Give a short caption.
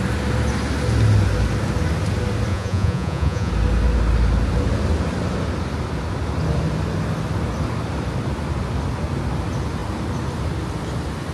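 City street traffic.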